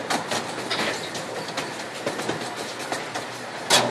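Wheels of a small open-car passenger train clicking rhythmically over rail joints, heard from aboard, over a steady running rumble, with one louder clack about four seconds in.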